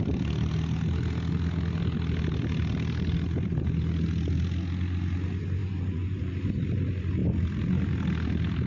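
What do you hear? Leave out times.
Diesel farm tractor engine running steadily as the tractor pulls a tillage implement through a field.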